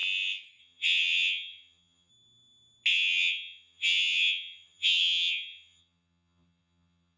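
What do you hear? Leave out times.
Fire alarm horn sounding the temporal-3 evacuation pattern after a manual pull station is pulled.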